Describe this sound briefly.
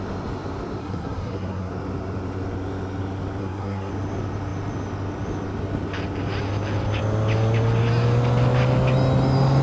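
A vehicle's engine running steadily at cruising speed under wind and road noise, heard from on board.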